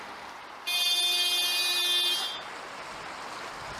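Narrowboat horn sounding one steady blast of about a second and a half, a buzzy tone with many overtones. It is the warning given on nearing a bridge hole and a sharp bend.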